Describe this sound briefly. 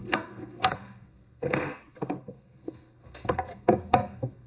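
Irregular wooden knocks, taps and scrapes: an acoustic guitar's body being bumped and wooden coasters being shifted on a wooden table while things are set up.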